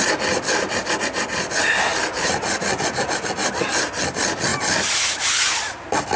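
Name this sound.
wood rasp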